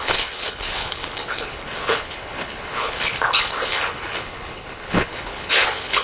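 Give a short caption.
Two dogs play-fighting with their mouths, making short high-pitched vocal noises in several separate bursts.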